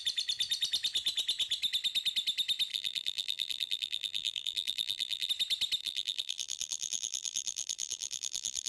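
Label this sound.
lovebird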